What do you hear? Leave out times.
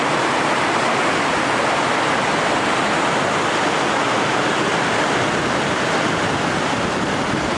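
River rapids rushing: whitewater churning over rocks, a loud, steady noise with no change in level.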